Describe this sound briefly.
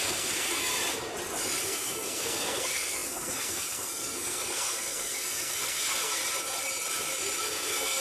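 Loaded coal wagons of a long Babaranjang coal train rolling steadily past on a curve: a continuous rumble and clatter of wheels on rail, with thin high wheel squeals coming and going as the wheels grind through the curve.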